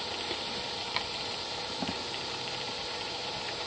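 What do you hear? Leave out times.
Steady, even background hiss, with a few faint clicks scattered through it.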